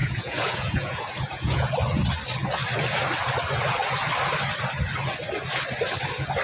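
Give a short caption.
Water trickling and lapping, with a steady low hum underneath and a few low thumps.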